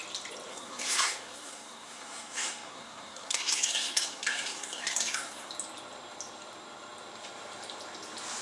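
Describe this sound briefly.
Water splashing and trickling into a plastic tub around a whole raw chicken as the tub fills, in two runs of pouring with a pause between.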